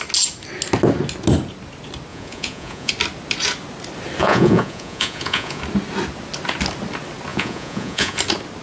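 Small socket ratchet clicking a few times while backing out 7 mm bolts, then scattered light metallic clicks and clinks as the ratchet and steel sockets are handled. The loudest clink comes about four and a half seconds in.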